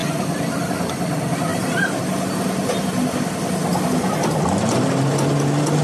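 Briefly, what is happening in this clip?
An engine or motor running steadily with a low hum.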